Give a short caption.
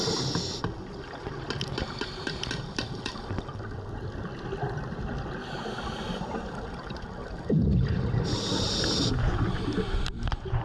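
Scuba diver breathing through a regulator underwater.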